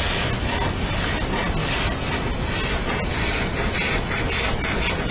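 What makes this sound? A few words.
marker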